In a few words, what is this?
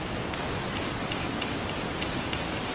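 colored pencil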